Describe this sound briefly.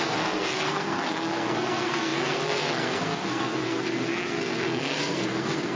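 Winged sprint cars' V8 engines racing on a dirt oval: a loud, unbroken engine drone whose pitch wavers up and down as the cars lap and pass.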